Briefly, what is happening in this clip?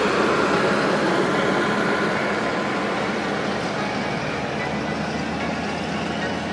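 Model train with a D19E diesel locomotive running past, a steady engine-like drone with a few constant low tones.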